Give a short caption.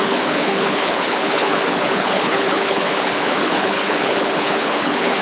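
Steady rain sound, an even hiss that does not change, with faint low held tones underneath.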